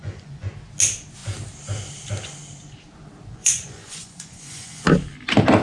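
Small clicks and plastic rustling of hands fitting and tightening cable ties on an outboard engine's wiring harness, with two sharp clicks about one and three and a half seconds in. Near the end, a few loud knocks and rubbing right at the microphone.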